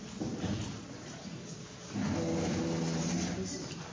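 Low murmur of people talking in a hall. About two seconds in, one voice rises over it and holds a single long, steady-pitched sound for nearly two seconds before fading.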